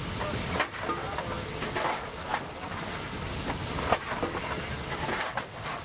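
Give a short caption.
Steady hiss of steam in a steam locomotive's cab.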